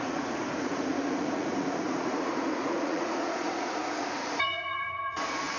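Pressure washer jet through a 15-degree nozzle, a steady loud hiss of high-pressure water blasting into a cardboard box as the nozzle is brought closer. Near the end the hiss briefly drops away and a pitched machine whine is heard for about a second before the spray resumes.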